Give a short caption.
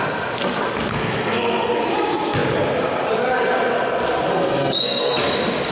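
A basketball bouncing repeatedly on a gym floor during play, with players' voices echoing in a large sports hall.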